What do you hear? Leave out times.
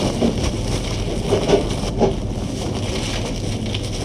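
Plastic produce bag rustling and crinkling while tomatoes are picked.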